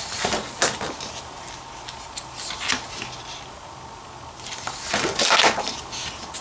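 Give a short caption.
Paper pages of a photobook being turned and handled: several brief swishes and rustles with quiet gaps between.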